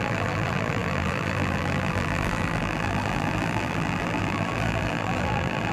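JCB backhoe loader's diesel engine idling with a steady low hum.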